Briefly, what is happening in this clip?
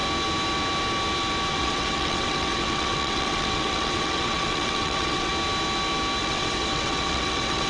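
Aircraft cabin noise in flight: a loud, unchanging rush of engine and air noise with several constant high whining tones over it.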